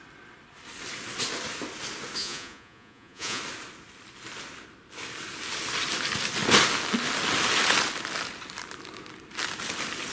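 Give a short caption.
Cellophane bag crinkling and rustling in bursts as a kitten plays inside it and drags it across a tile floor.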